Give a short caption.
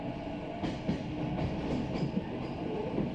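Inside a JR East E233-series commuter car running on the line, with a steady rumble and clatter.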